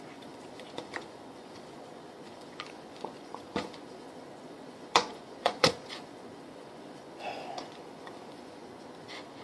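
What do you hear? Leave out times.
Hands tearing and crumbling bread over a foil baking pan: soft, scattered rustles and small taps over quiet room tone.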